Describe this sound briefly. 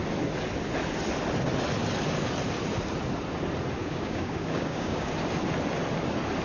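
Wind rushing over the microphone and small waves washing against the concrete breakwater blocks: a steady noise that swells and eases a little.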